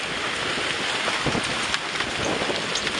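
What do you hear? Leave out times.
Hailstorm: a dense, steady hiss of hail and rain coming down, with many sharp ticks of hailstones striking a surface.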